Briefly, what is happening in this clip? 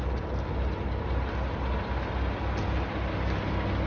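Paccar MX-13 inline-six diesel of a 2019 Peterbilt 389 day cab idling steadily, a low even drone.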